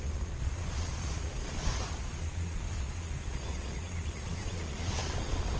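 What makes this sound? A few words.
breathing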